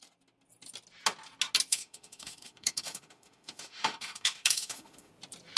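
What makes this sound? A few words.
metal clinking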